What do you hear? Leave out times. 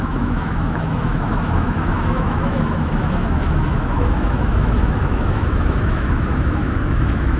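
Steady low rumbling outdoor ambience, with faint voices in the background.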